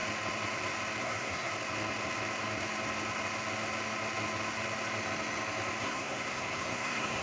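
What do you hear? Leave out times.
Electric mixer-grinder running steadily at full speed, its small glass jar wet-grinding raw mango, mint, green chillies and cumin with water into chutney paste.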